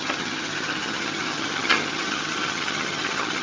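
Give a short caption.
Diesel engine of a heavy-haulage lorry tractor unit running steadily while hauling a lowloader.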